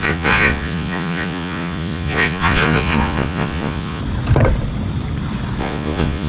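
Scattered clicks, clatters and knocks of gear against a plastic Old Town Sportsman PDL120 kayak as an angler nets a small bass. The loudest is a single hard thump about four and a half seconds in. A steady low rumble runs underneath.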